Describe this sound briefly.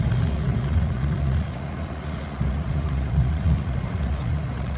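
R68A subway car in motion, heard from inside: a steady low rumble of wheels on the rails and the car body running.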